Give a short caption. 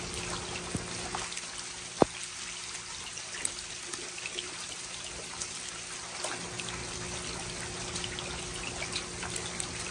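Steady rain.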